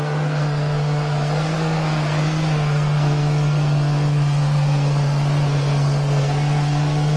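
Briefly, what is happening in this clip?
Dodge Ram pickup's 5.9 Cummins inline-six turbo diesel at full throttle, pulling a weighted sled.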